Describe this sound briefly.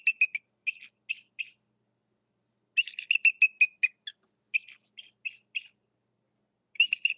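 Bald eagle calling: five bouts of thin, high piping whistles, each a quick run of notes that falls slightly in pitch.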